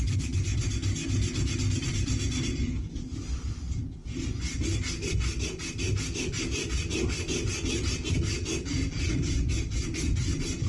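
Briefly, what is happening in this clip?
A 1/2-inch copper water pipe being scoured clean by hand with steady back-and-forth rubbing strokes and a few short breaks, cleaning the copper bright before it is cut and soldered.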